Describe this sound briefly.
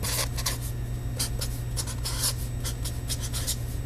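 A felt-tip marker writing by hand on a white sheet: a series of short separate strokes as figures and an underline are drawn.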